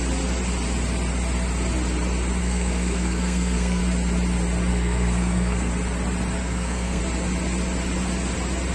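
Zoo mini train's engine running steadily under way, heard from an open carriage: a constant low hum.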